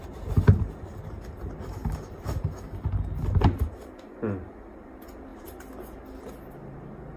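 Handling noise from a pair of new Nike Air More Uptempo sneakers: dull knocks and rustles as the laces are tugged and the shoes are picked up, with a short falling squeak just before four and a half seconds in. After that only a faint steady low hum remains.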